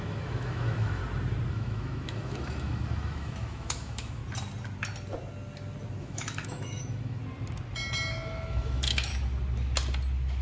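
Metal hand tools clicking and clinking against motorcycle brake parts, a handful of sharp knocks, with a brief metallic ring near the end, over a steady low hum.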